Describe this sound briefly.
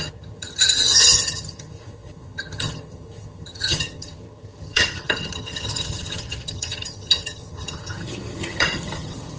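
A spatula stirring and folding thick cookie dough in a glass mixing bowl: soft scraping and squishing, with four sharp clinks against the glass that ring briefly.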